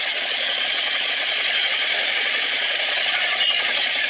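CH-47 Chinook tandem-rotor helicopter running on the ground with both rotors turning: a loud, steady, rapid chop of the rotor blades.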